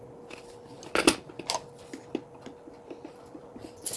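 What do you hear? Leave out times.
Small clicks and ticks of a paddle stirring coffee grounds in a plastic AeroPress chamber.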